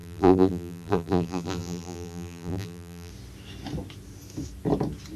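Scattered light clicks and knocks of a scope's metal rail mount being shifted along a Picatinny rail and seating in its slots while its position is set.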